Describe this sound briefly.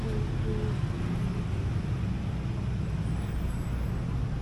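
Steady low rumble of passing road traffic mixed with the general noise of a busy street market.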